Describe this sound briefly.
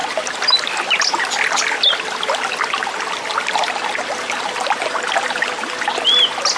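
Water running steadily from a brass fountain tap, with birds chirping on and off.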